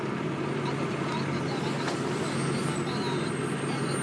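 Cotton module truck's engine running steadily as the truck moves in, a steady low hum under a continuous noisy haze.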